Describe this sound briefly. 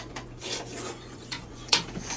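Chopsticks clicking against bowls and plates while people eat.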